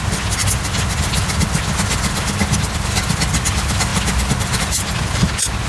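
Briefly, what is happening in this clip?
Hatchet blade scraping and shaving thin slivers off a piece of kindling wood, faint soft rasps.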